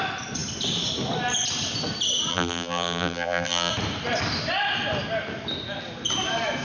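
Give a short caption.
Basketball game sounds in a large gym: a basketball bouncing on the hardwood court amid indistinct calls and chatter from players and onlookers, echoing in the hall.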